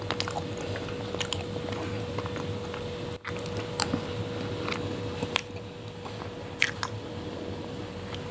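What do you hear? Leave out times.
Close-miked eating sounds: chewing and mouth sounds on soft chocolate lava cake.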